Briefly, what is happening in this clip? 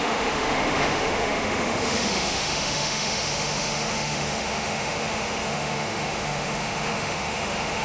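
ELGi belt-driven reciprocating air compressor running, a loud steady mechanical drone with an even hum.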